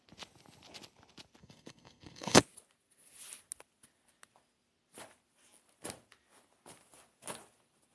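Feet in Nike sneakers stepping and stomping on a pile of sneakers on carpet: a string of separate dull thumps with scuffing between them, the loudest about two and a half seconds in.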